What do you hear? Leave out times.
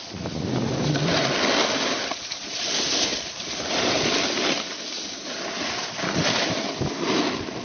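Wind rushing over a moving phone's microphone, mixed with the scrape and hiss of edges carving packed snow on a downhill run, swelling and fading with a few sharp scrapes.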